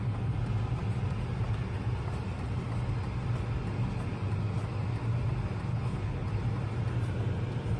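A BMW car's engine and road noise heard from inside the cabin while driving, a steady low hum.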